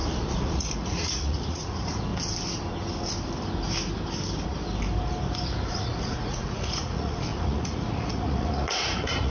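Butcher's knife cutting meat away from the ribs of a hanging camel shoulder: faint, repeated slicing and scraping strokes over a low steady hum, with one louder stroke about nine seconds in.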